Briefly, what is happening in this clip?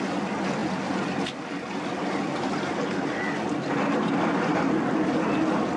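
Waterside outdoor ambience.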